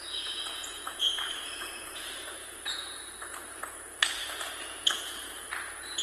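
Table tennis ball struck back and forth between rubber paddles and bouncing on the table in a rally: a string of sharp, irregularly spaced pings, the loudest about four and five seconds in.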